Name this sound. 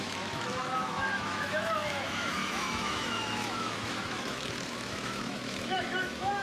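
race car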